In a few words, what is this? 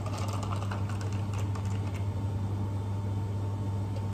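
drink shaker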